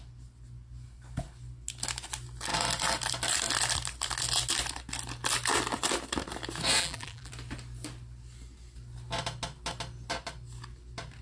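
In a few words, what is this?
card pack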